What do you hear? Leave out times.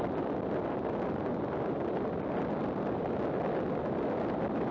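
Steady wind rushing over the microphone of a camera on a motorcycle riding at road speed, covering the bike's running.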